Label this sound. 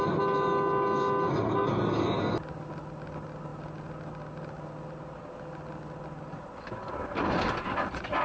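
car horn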